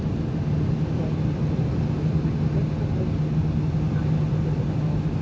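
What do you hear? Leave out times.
Steady cabin noise of an Airbus A320-214 in flight, heard inside the cabin over the wing: the CFM56 jet engines and the airflow make a constant rushing noise with a low, even drone.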